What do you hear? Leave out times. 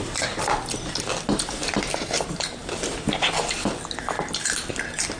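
Children biting and chewing crisp cucumber slices and noodles: irregular soft crunches and wet mouth clicks.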